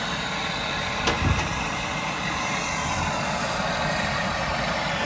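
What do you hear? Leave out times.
Handheld brazing torch burning steadily as it heats a copper refrigerant pipe joint.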